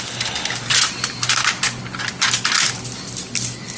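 Spice jar with a perforated shaker lid shaken over fish lying on aluminium foil: a run of short, irregular rattling shakes as the seasoning scatters onto the fish and foil.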